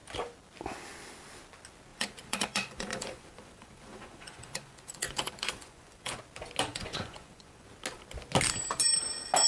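Metal tools clicking and knocking against a bicycle's adjustable handlebar stem as it is worked with a wrench. Near the end come two sharp metallic hits, and the second rings out for about a second.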